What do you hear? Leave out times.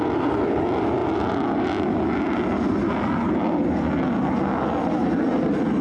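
Lockheed Martin F-35A's single Pratt & Whitney F135 turbofan running in afterburner, a loud, steady jet roar as the fighter climbs away.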